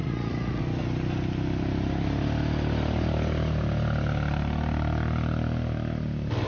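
ATV engines running steadily as the quad bikes are ridden along a rough dirt track, the sound changing abruptly about six and a half seconds in.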